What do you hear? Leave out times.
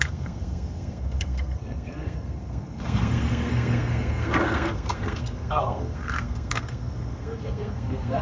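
Several sharp metallic clicks of hand tools on the heater hose and its fittings under a school bus, over a steady low rumble.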